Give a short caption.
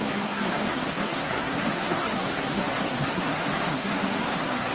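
Creek water rushing steadily over a rock ledge and small cascades.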